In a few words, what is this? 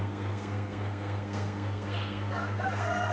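rooster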